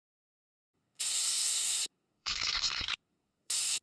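Three short bursts of static-like hiss separated by dead silence. The middle burst is the loudest and rougher, reaching down into the bass.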